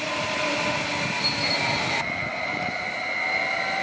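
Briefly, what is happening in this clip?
Stadler FLIRT electric multiple unit rolling past along the platform, with high squealing tones from its wheels on the rails.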